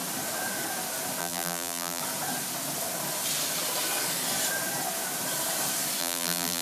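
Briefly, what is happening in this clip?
Water-wheel-driven workshop machinery running: the wheel turning with water splashing, and the overhead line shaft, pulleys and belts giving a steady mechanical running noise with a couple of steady high whining tones.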